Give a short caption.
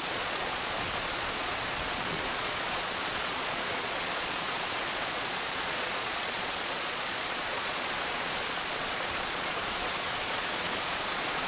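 Steady rain falling.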